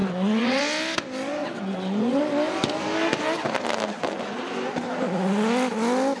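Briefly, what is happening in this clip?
Drift cars at full throttle in tandem, engines revving up and dropping back over and over as the drivers work the throttle, with tyres screeching and a few sharp cracks along the way. The leading car is a Group-B-styled Audi drift car with a five-cylinder engine.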